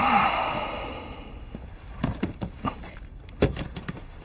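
Packed luggage being handled: a rustling swish that fades over about a second and a half, then a run of light clicks and knocks, the sharpest about three and a half seconds in.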